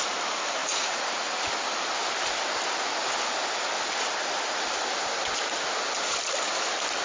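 Flowing river water rushing steadily, with a few brief clicks.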